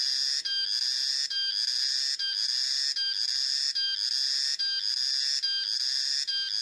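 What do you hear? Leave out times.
Cicada singing.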